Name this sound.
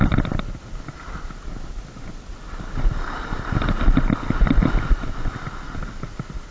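skis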